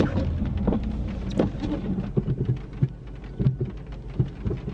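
Raindrops hitting the car's roof and windscreen, many irregular sharp taps over the low hum of the car's engine and tyres, heard from inside the cabin. The hum drops a little about halfway through.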